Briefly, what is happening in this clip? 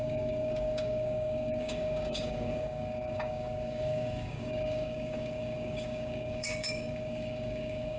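Steady machine hum with one constant tone, with a few light clinks of laboratory glassware.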